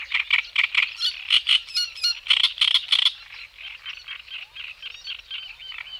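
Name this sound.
animal calls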